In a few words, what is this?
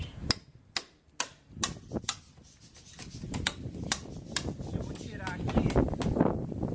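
hammer and chisel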